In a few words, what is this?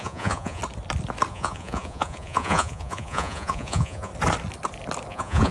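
horse hooves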